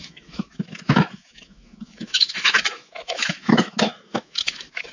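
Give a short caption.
Hand tools being handled: irregular clicks, knocks and rattles as a plastic tool case is opened and metal sockets and a wrench are picked out and set down, with rustling of work gloves between them.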